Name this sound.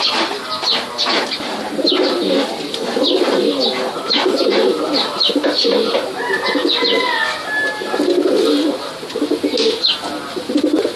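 pigeon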